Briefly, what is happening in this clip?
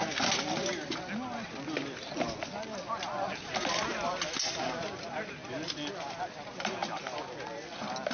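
People talking indistinctly close by, with sharp knocks now and then from rattan swords striking shields and armour during sword-and-shield sparring.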